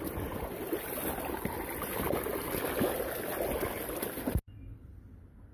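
Rain-fed stream running and splashing over rocks, a steady rush of water with a few sharp knocks mixed in. It cuts off suddenly about four and a half seconds in, leaving only faint background.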